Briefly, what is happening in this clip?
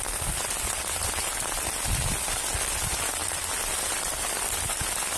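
Steady rain falling, an even hiss of many small drops.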